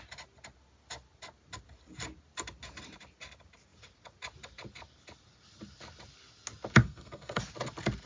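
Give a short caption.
Old frets being pulled from an ebony fretboard with fret-pulling nippers while a soldering iron heats each fret: irregular sharp clicks and small metallic clinks of the nipper jaws and the loose fret wire, with a few louder snaps.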